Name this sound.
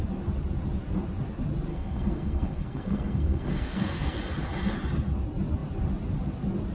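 breathing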